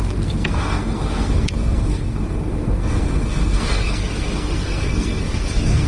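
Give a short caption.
Wind buffeting the microphone over the steady low rumble of a fishing boat's engine, with scattered small clicks and taps.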